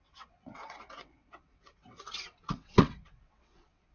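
Plastic craft paper punches and paper being handled: soft rustling and scraping, then two sharp knocks about two and a half seconds in, a fraction of a second apart, the second louder.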